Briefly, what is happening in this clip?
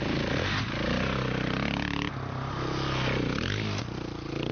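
Husqvarna 701 Enduro's single-cylinder engine running and revving as the bike is ridden off along a dirt track, the engine note shifting up and down, with abrupt changes in sound at several edit cuts.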